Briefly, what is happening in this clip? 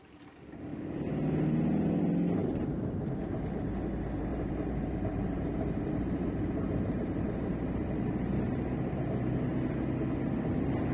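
Motorhome engine and road noise while driving.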